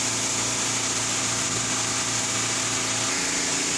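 Steady drone of machinery running in the background, a low hum with hiss above it; the low hum drops out and the sound shifts about three seconds in.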